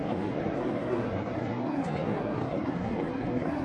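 Steady airliner cabin noise in flight: the even rush of engines and air around the fuselage, heaviest in the low range.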